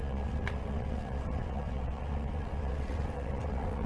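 Cabin running noise of a Hakutaka limited express electric train at speed: a steady low rumble of wheels on rail. A faint high whine runs through the first couple of seconds, and a single click comes just under a second in.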